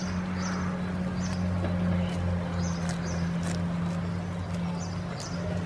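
A steady low hum with short, high bird-like chirps repeating every half second to a second above it.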